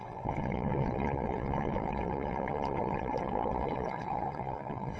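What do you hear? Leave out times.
Scuba diver breathing through a regulator, heard muffled underwater.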